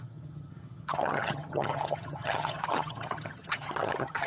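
Muddy water sloshing and splashing in a plastic tub as a muddy toy is swished and scrubbed by hand, starting about a second in. A faint steady low hum runs underneath.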